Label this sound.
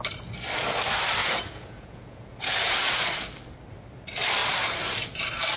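rake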